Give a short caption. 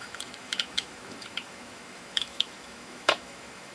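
Small hard plastic toy parts clicking and knocking together as they are handled and fitted, in scattered sharp clicks.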